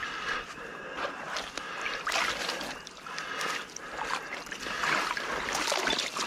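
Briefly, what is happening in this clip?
A gloved hand splashing and sloshing in shallow pond-edge water and mud, in irregular strokes.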